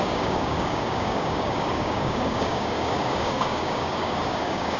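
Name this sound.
wind noise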